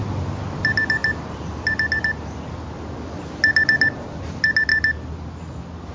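Samsung Gear S3 frontier smartwatch wake-up alarm beeping: four short bursts of rapid high beeps, in two pairs, then stopping.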